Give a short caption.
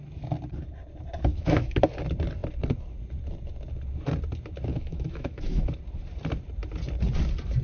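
A household clothes iron pressed and slid back and forth over burr walnut veneer, rubbing and scraping, to lay lifted veneer back down. This stops suddenly and gives way to a cloth wiping polish off the wooden top with a steady soft hiss and a few light knocks. A brief run of rapid clicks comes first.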